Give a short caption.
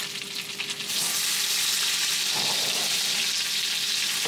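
Sliced onions and red bell pepper sizzling in hot olive oil in a cast iron skillet, stirred with a wooden spatula.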